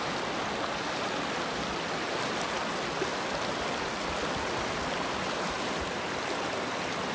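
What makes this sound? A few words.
river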